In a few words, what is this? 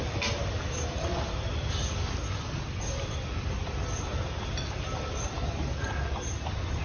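chirping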